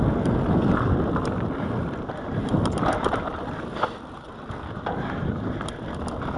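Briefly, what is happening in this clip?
Giant Anthem full-suspension mountain bike descending a dry, rocky dirt singletrack: tyres crunching over the loose surface and the bike rattling and knocking over bumps, with wind buffeting the microphone.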